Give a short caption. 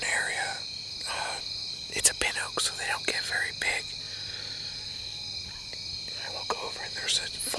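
A man whispering in short bursts over a steady insect chorus, the insects trilling at a constant high pitch.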